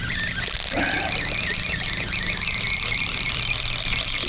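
Fishing reel being cranked steadily while a hooked bass is reeled in. There is a brief knock about a second in.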